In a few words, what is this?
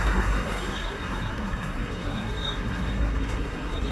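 street noise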